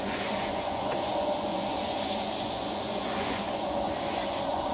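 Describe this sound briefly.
Nilfisk VHC200 EXP air-powered industrial vacuum running at full suction: a loud, steady rush of compressed air through its venturi, drawing spilled sugar up the hose.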